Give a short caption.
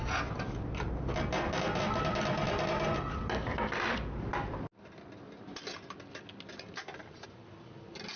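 Metal clinks and scraping as a screwdriver turns the screws that fasten a metal blade to a ceiling fan's motor housing.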